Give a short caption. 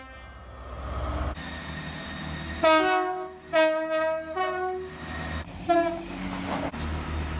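A run of British train horns, one train after another, each sounding short two-note high-low blasts, with the rumble of trains running through the station between them. The sound changes abruptly where one recording gives way to the next.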